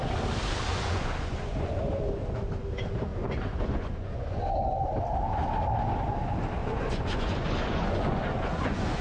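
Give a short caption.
Matterhorn Bobsleds coaster car running along its tubular steel track: a steady rumble of the wheels with clacking, and wind buffeting the microphone.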